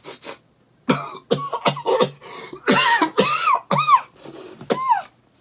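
A man coughing and gagging in a run of fits, put on in mock disgust at a bad smell; the last few fits carry a strained voice that slides up and down.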